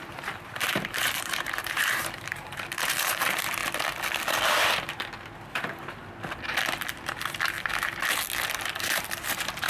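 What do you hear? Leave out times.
Clear plastic cookie wrappers crinkling and crackling in bursts as gloved hands tear them open and pull out long wafer-roll cookies, one after another.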